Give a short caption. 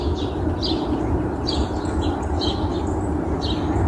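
Small songbirds chirping, many short high notes repeating throughout over a steady low background rumble.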